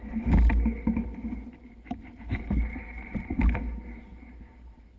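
Close knocks and thumps of handling noise on the camera's microphone, two loud ones about half a second in and about three and a half seconds in with smaller knocks between, over a steady low wind rumble.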